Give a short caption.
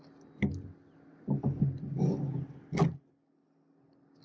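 Fillet knife cutting a blue catfish along its backbone: irregular wet slicing and squishing sounds with knocks and scrapes of the fish and knife on a plastic cutting board.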